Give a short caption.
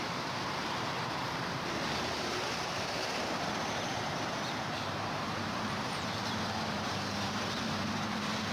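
Steady road traffic noise with a low hum, swelling louder a few times as vehicles pass.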